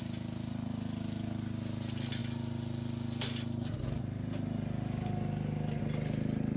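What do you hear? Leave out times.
Ryan Lawnaire IV walk-behind core aerator with its small engine running steadily, with scattered sharp clicks and knocks over the drone.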